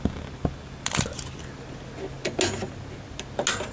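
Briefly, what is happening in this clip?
A handful of sharp clicks and knocks.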